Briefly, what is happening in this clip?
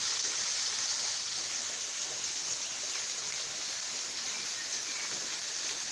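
A waterfall at low water, a thin stream falling free from a rock ledge and splashing onto the rocks below: a calm, steady hiss of water without any roar or rumble.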